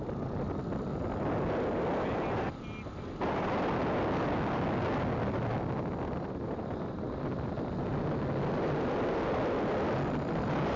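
Wind buffeting the microphone of a moving vehicle, mixed with road and engine noise: a loud, steady rush that dips briefly about two and a half seconds in.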